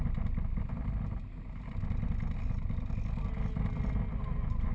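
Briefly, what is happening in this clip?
Motorboat engine running steadily, a low continuous rumble.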